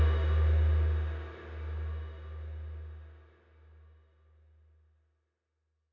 Sound effects > Other
Versus Gong
Thus begins the dramatic showdown. Made with FL Studio.
cinematic, cymbal, fight